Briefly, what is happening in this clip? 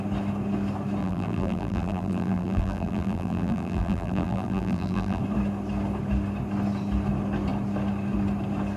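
Midea front-loading washing machine tumbling a wet blanket in its rinse cycle: the drum motor gives a steady hum over the slosh and swish of water and fabric.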